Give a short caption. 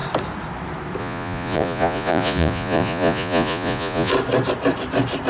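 Metal paint scraper scraping old urethane glass sealant off the steel window edge of a Toyota Land Cruiser 80 series tailgate, in runs of short quick strokes.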